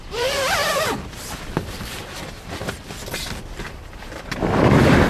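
A zipper pulled quickly once, with a rasping sound that wavers in pitch. A few small clicks follow, then a louder rustle of handled gear near the end.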